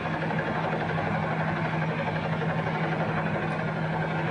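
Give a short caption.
Steady drone of an aircraft engine heard from inside the cabin, with a constant low hum.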